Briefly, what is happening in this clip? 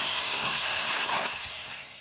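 Saker cordless mini chainsaw cutting through tree branches in six short bursts.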